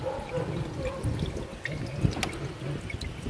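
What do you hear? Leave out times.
Solvent being poured from a plastic bottle into an engine's oil filler neck.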